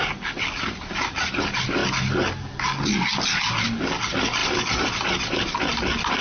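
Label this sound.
stirring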